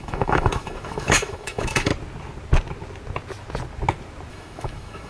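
Irregular knocks and clicks of handling, the sharpest about one and a half and two and a half seconds in, thinning out and fading over the last second or so.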